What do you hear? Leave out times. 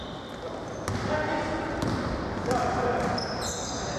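Indoor basketball game: the ball bouncing on the wooden court in repeated sharp knocks, sneakers squeaking in short high squeals, and indistinct voices from players, all echoing in the hall.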